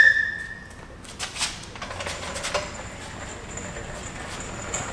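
A loud, steady high-pitched squeak lasting about a second, followed by a few light knocks and clatter.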